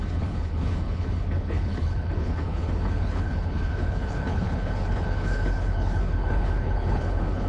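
Freight train rolling past at close range, a steady low rumble of cars on the rails giving way to a diesel locomotive's engine, which grows slightly louder as the locomotive comes alongside. A thin, steady high whine joins about two and a half seconds in.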